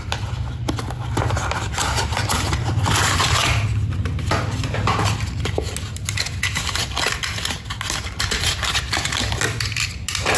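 A small cardboard toy box being handled and opened, with scraping and rustling as the card sleeve and plastic tray slide apart to free a diecast toy truck, and scattered clicks and taps throughout.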